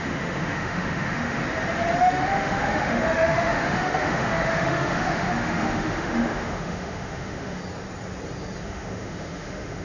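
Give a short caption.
Yokohama Seaside Line 2000-series rubber-tyred automated train pulling out of the station.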